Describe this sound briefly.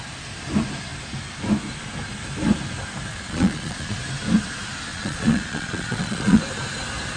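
Two double-headed LMS Black 5 two-cylinder 4-6-0 steam locomotives starting away under load.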